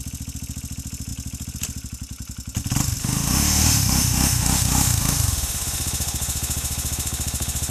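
Yamaha Raptor 350 quad's single-cylinder four-stroke engine idling with an even beat, then opened up and louder for about three seconds before dropping back to idle.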